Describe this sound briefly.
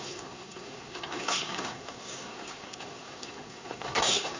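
Metal clinks and clicks of spanners and steel parts as a go-kart's front spindle assembly is unbolted and taken apart: scattered taps and knocks.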